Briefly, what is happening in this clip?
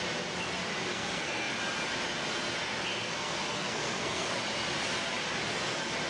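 Steady, even rushing noise with no distinct rhythm, tones or knocks: the constant background din of an industrial shop floor.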